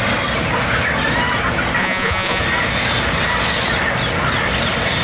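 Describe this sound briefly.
Farmyard ambience: hens clucking and small birds chirping over a steady background hiss that starts and stops abruptly.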